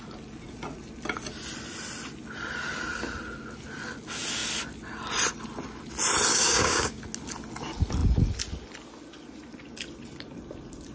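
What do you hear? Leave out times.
A person eating instant cup noodles close to the microphone: steady soft chewing and mouth noises, broken by about five short, louder noises spread through.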